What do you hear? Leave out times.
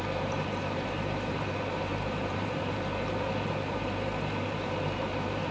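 Steady low electrical hum with fainter higher tones above it, unchanging throughout.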